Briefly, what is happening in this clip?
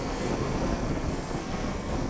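Surf breaking on a sandy beach, with wind blowing across the microphone.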